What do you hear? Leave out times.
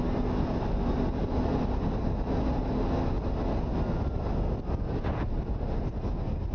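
ATV engine running under way, heavily buffeted by wind on the microphone; the engine note rises a few times as the quad accelerates.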